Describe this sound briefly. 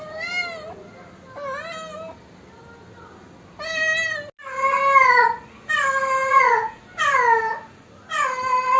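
White domestic cat meowing over and over, calling for a mate. Two faint calls come first.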